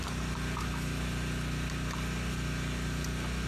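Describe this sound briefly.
Generator engine running at a steady hum, with a couple of light clicks over it.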